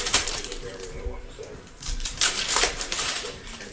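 Plastic cello-pack wrappers of Panini Mosaic trading cards being crinkled and torn open by hand, in two bursts of crackling.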